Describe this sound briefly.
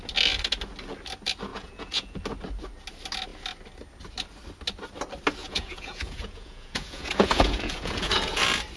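Hands handling and fitting the plastic dashboard trim of a 1995 Mercedes-Benz C280 (W202): irregular clicks, taps and rattles of plastic parts, with rustling between them.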